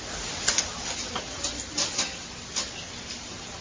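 Chalk writing on a chalkboard: a series of faint, irregularly spaced ticks and taps as the chalk strikes and drags across the board.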